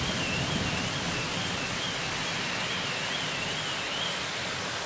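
Steady hiss of heavy rain pouring down on trees, cars and pavement. A faint high warbling tone rises and falls about twice a second over it and stops about four seconds in.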